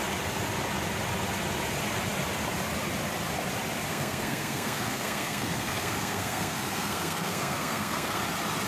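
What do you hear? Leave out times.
Fountain water splashing into a pool: a steady rush of falling water from the jets and a water wall.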